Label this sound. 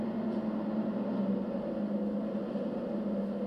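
bus engine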